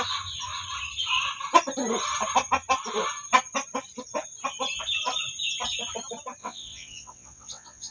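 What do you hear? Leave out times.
Chickens.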